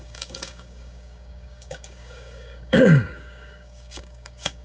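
A person clears their throat once, sharply, about three seconds in. Around it come a few soft clicks of trading cards being handled.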